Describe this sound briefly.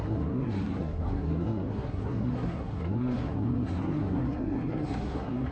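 Off-road rock buggy's engine revving hard in quick swells of rising and falling pitch as it crawls up a steep rock ledge, with scattered sharp knocks of the chassis and tires on rock.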